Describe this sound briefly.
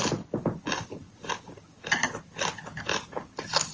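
Close-up chewing and biting of green onion kimchi (pa-kimchi): wet, crunchy mouth sounds in irregular bursts.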